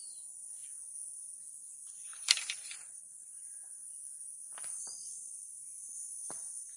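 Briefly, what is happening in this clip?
Steady high-pitched chorus of insects, with a few sharp clicks.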